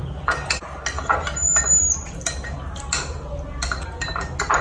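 Spoon clinking and scraping against a small ceramic bowl while stirring powdered formula milk, a series of irregular light clinks.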